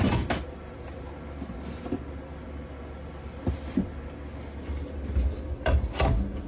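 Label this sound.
paper punch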